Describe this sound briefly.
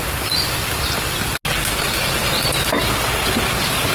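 Rolled banana-dough buns deep-frying in a wok of hot oil: a steady sizzle with irregular sharp pops and crackles.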